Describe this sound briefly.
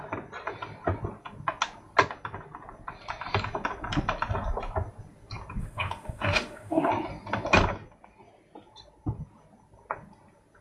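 Needle-nose pliers working wire strands around a terminal post inside a CD player: irregular clicks, taps and scraping with rustling handling noise in between.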